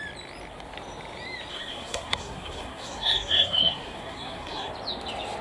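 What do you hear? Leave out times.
Button quail calling: many short, high chirps and peeps in irregular clusters.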